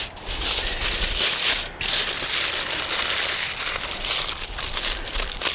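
Aluminium foil crinkling and crumpling by hand as it is folded and crimped shut into a parcel.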